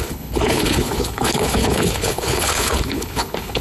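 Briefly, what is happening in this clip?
Handling noises: a plastic bag rustling and crinkling.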